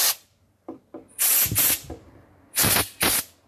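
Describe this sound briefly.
Compressed-air blow gun from a small compressor giving many short, irregular blasts of hissing air at the wood.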